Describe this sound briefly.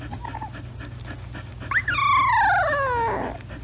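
Samoyed puppy making a string of short, squeaky whining and grumbling sounds whose pitch mostly slides downward.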